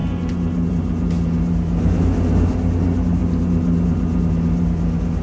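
Helicopter engine and rotor running on the ground: a steady low drone with two held tones, one of which fades out about four and a half seconds in.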